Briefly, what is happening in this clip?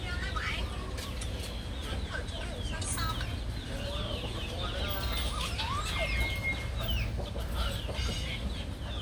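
Birds calling in a yard: many short, overlapping chirps and calls.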